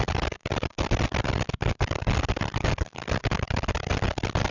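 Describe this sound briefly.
Wind buffeting a trail camera's microphone: a rough, bass-heavy rush of noise that swells and drops irregularly, with many brief gaps.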